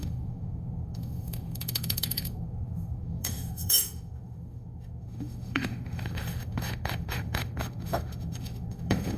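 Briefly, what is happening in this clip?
Lab containers being handled: a metal spatula scraping inside a plastic bottle of solid potassium chlorate, with scattered clicks and small glass clinks, over a steady low hum.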